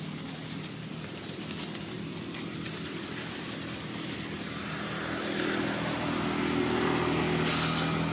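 A motor vehicle running in the background, swelling louder in the second half and easing off near the end, over faint rustling of dry leaves; a brief louder rustle about seven seconds in.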